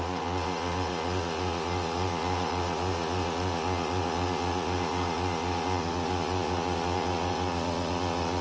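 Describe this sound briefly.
Two 30cc two-stroke brush-cutter engines, a Mitsubishi TU33 and a Stihl FR3001, coupled shaft to shaft and running at full throttle, each straining against the other. The loud, steady engine sound shifts slightly in pitch a few times.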